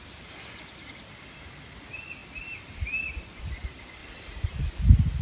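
Birds calling: a few short chirps, then a buzzy rising call, while wind buffets the microphone in low gusts that grow loudest near the end.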